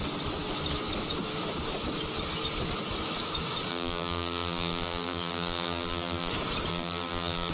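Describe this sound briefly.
A moving train running steadily: a continuous rumble and rattle of wheels on the rails.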